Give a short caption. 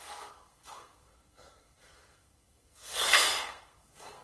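A kettlebell lifter breathing hard during a set of double half-snatches.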